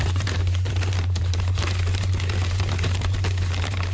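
Dense, irregular crackling like old-film or record static, over a steady low hum.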